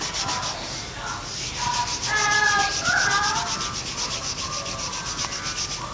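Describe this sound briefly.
Felt-tip marker scribbling rapidly back and forth on a white drawing board as a patch is coloured in.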